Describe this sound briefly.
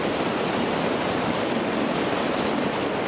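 Steady rushing hiss of skis sliding over groomed snow on a downhill run, mixed with wind across the camera microphone.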